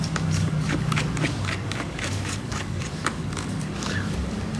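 Small screwdriver turning the size-5 star (Torx) screws out of the bottom panel of an ASUS ZenBook Pro UX550VE laptop: a run of faint, irregular clicks and scrapes of the bit and screws. A low steady hum sits underneath.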